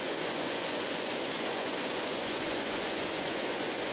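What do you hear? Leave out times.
Steady hiss of heavy storm rain.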